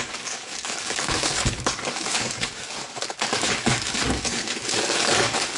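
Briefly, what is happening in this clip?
Heavy packing-tape and plastic wrapping being torn and crumpled by hand off a parcel: irregular ripping and crinkling.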